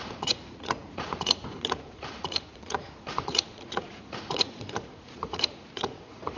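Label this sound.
barn jacking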